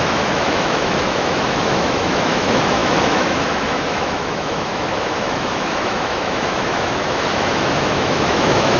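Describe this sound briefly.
Small ocean waves breaking and washing up a sandy beach.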